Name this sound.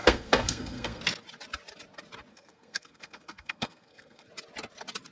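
light fixture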